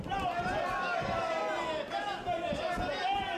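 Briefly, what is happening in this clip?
Several voices shouting over one another around a cage fight, cageside urging from corners and crowd.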